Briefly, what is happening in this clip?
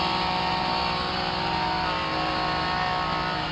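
An engine revving up to a steady high speed.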